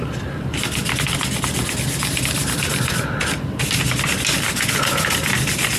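Chalk pastel scratching on paper in quick, short strokes, starting about half a second in, with a brief pause a little past the halfway point before the strokes resume.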